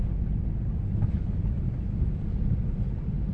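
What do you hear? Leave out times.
Car road and engine noise heard from inside the cabin while driving slowly along a paved road, a steady low rumble.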